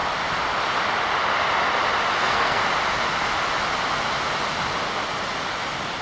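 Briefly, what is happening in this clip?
Big ocean surf breaking.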